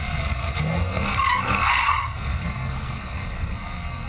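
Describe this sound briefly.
Porsche Boxster S flat-six engine pulling up a winding hill road under heavy tyre and wind noise. Its revs rise and fall several times as it accelerates and eases off.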